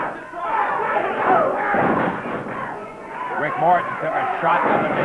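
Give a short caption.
Studio wrestling crowd yelling and shouting over a brawl in the ring, many voices at once, with a few dull thuds of bodies hitting the ring. The old videotape sound is muffled, with no high end.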